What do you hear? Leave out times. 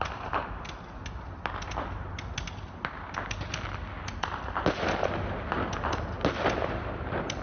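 Fireworks and firecrackers going off in a rapid, irregular string of sharp pops and crackles.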